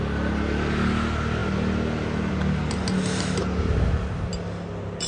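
A metal spoon clinking lightly against a tall glass of ginger tea a few times, mostly in the second half, over a steady low hum.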